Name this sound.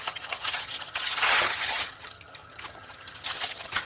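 plastic bag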